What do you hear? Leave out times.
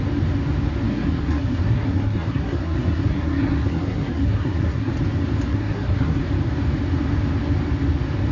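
Blower fan of a lab flow hood running: a steady, low-pitched whoosh with a faint hum, and a few faint clicks.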